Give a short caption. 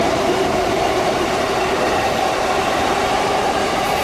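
Electric commuter train pulling into the platform, its motor whine falling slowly in pitch as it brakes, over a steady rumble.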